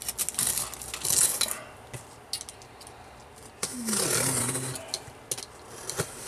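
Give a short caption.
Utility knife slitting the packing tape along the seams of a cardboard box: repeated scraping, rasping and clicking of blade, tape and cardboard in several strokes.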